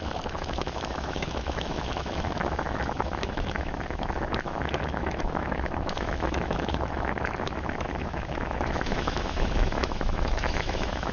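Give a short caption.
Rice boiling in an aluminium pot, a steady bubbling with occasional sharp clicks.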